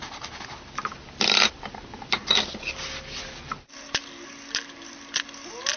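Coloured pencil scratching on paper in quick short strokes, shading a paper flexagon's triangles. A brief louder scuff of the paper comes a little over a second in. Later there are a few sparse light ticks as the pencil touches down and the paper is handled.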